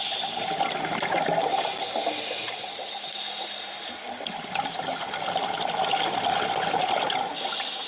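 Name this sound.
underwater bubbles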